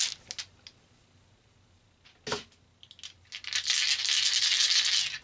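Tarot dice rattling inside a cloth pouch as it is shaken, in two bouts with a few clicks between, the second ending in a louder clatter near the end.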